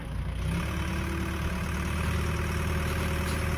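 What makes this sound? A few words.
heavy equipment engine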